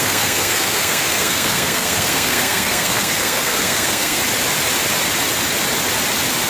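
Small waterfall pouring over rocks close by: a loud, steady rush of falling and splashing water.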